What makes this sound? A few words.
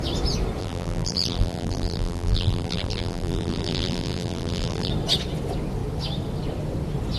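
bobwhite quail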